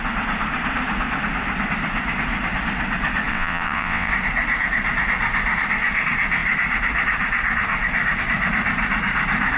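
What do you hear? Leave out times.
Two GWR Castle-class 4-6-0 steam locomotives double-heading a passenger train as it approaches.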